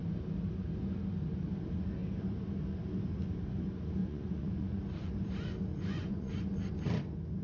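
Steady low mechanical hum throughout. A bit past the middle there is a quick run of sharp clicks and knocks, about three a second, then a couple more near the end, as a plastic garden-edging lip is worked into place under a car's front bumper for screwing on.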